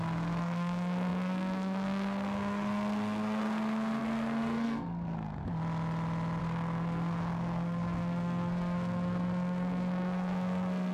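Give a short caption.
Car engine heard from inside the cabin under acceleration.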